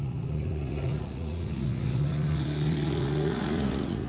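A car engine running and accelerating as the car drives past, its pitch rising a little partway through.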